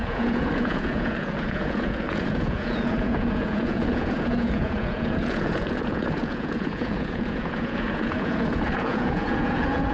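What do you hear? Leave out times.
Merida eOne-Sixty 800 electric mountain bike riding downhill on a dirt and gravel trail: continuous tyre rolling noise with small clicks and rattles from the bike.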